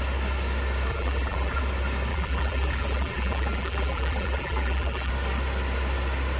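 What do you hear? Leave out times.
Engine of a heavy construction machine running steadily, a deep, even hum.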